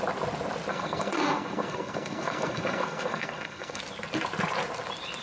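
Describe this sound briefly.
Large pot of curry boiling and bubbling while a metal ladle stirs it.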